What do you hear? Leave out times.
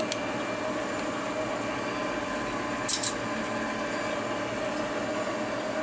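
Old Westinghouse elevator traction machine in its motor room, giving a steady electric hum with two level tones.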